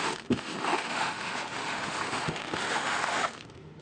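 Loud crinkling of plastic card-pack wrappers being gathered up by hand, with a few sharp crackles, stopping about three and a half seconds in.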